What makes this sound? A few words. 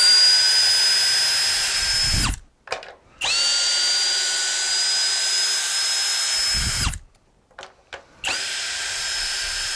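cordless drill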